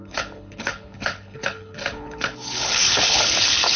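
Kitchen knife chopping peeled black taro stems on a bamboo cutting board: six sharp chops, a little under half a second apart. About two and a half seconds in, a loud, steady hiss of food sizzling in hot oil takes over.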